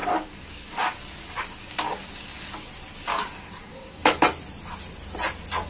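Metal spoon stirring and scraping poha in a black non-stick wok over a gas flame: irregular scrapes and clinks against the pan, the loudest a quick pair a little past the middle, over a light sizzle of the frying.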